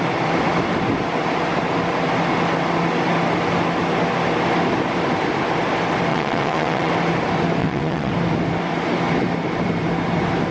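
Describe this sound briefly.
Bombardier M7 electric trains in the station: a loud, steady rumble and hum of train equipment and wheels.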